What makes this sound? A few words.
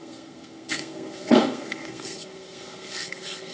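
rag rubbing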